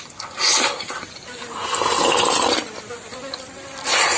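A flying insect buzzing in several swells, the longest and loudest about two seconds in and another near the end.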